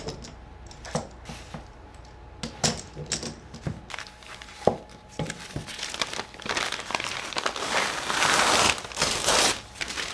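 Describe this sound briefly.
Bar clamps being loosened and laid down on a wooden workbench: a string of separate clacks and knocks.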